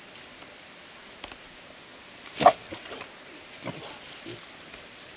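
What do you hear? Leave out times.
Hands scrabbling and rustling through grass on muddy ground.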